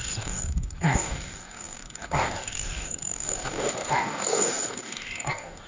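Spinning reel being cranked, its mechanism clicking, while a hooked black bass splashes at the surface close to the bank.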